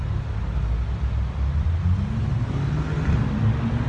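Street traffic from below: a steady low rumble, with one vehicle's engine rising in pitch as it pulls away over the second half.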